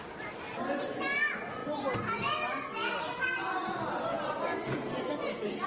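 Several children's voices talking and calling out at once, growing louder about half a second in.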